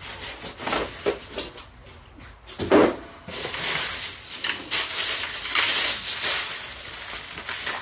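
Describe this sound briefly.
Unpacking: a foam packing insert and plastic-wrapped parts handled in and out of a cardboard box.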